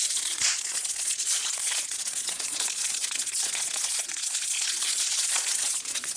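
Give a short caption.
Clear plastic shrink wrap crinkling and tearing as it is peeled off a sealed deck of trading cards, a dense run of small crackles.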